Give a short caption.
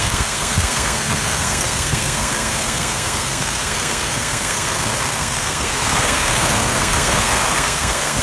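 Torrential thunderstorm rain falling steadily, a dense even hiss with no thunder heard.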